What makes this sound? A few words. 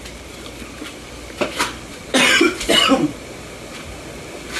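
cough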